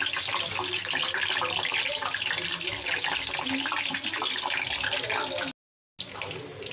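Boiled potato halves frying in hot oil in a kadhai: steady sizzling and bubbling, thick with small crackling pops. The sound cuts out for a moment about five and a half seconds in, then the sizzling comes back quieter.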